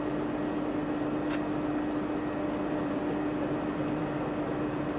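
Steady drone of a train running at a railway station, with a constant hum and one short click about one and a half seconds in.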